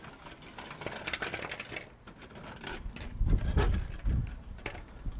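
Dry twigs and grass tinder rustling, snapping and rattling as a hand rummages through them inside a small steel Firebox wood stove, with many scattered crisp clicks and a few dull low bumps about two and a half to four and a half seconds in.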